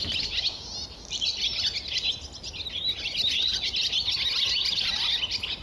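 A flock of barn swallows perched on a wire, twittering and chirping without pause, many birds calling over one another.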